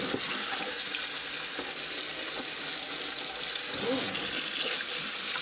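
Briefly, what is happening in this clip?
Tap water running in a steady stream and splashing onto a Synology NAS enclosure in a sink.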